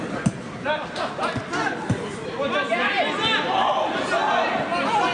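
Football players and a small crowd shouting and calling during live play, with a couple of dull thuds of the ball being kicked, about half a second and two seconds in.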